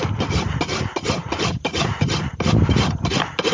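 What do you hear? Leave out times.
Steel farrier's rasp filing a horse's hoof wall: repeated quick rough strokes, stopping briefly a few times between runs.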